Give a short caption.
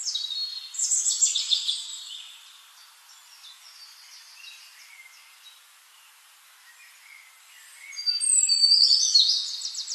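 Songbirds singing in bouts of fast, high trills and chirps, several birds overlapping.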